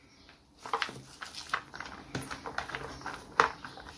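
Sliced onion half-rings being spread by hand across the bottom of a plastic container: soft irregular taps and rustles of onion against the plastic, starting about a second in, with one louder tap near the end.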